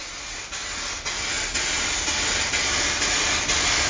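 Aerosol spray can of 2K clear coat spraying a continuous hiss as a wet second coat is laid down; the hiss grows louder about a second in.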